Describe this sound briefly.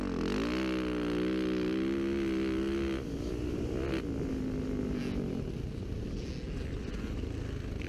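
Motocross dirt bike engine heard close from an on-board camera, its revs climbing and falling again and again, with brief drops where the throttle is shut off.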